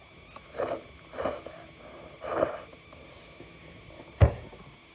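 Three quick slurps as instant ramen noodles are sucked in off a fork, then a single sharp thump near the end, the loudest sound.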